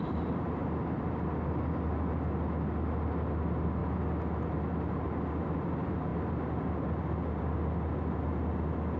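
Airliner cabin noise in flight: engines and rushing air make a loud, steady noise with a low hum underneath.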